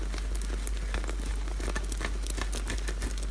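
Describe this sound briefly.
Cheese being grated on a metal box grater: irregular scratchy rasping strokes, one after another, over a low steady hum.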